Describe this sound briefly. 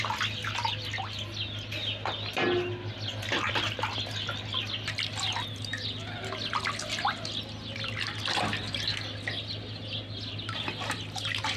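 Hands washing and scraping a singed sheep's head and trotters in a metal basin of water: splashing and dripping with scattered sharp clicks and knocks.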